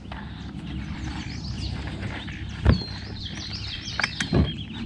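Small birds chirping over a quiet outdoor background by a reedy lake, with two soft knocks, the louder about three seconds in and another about a second and a half later.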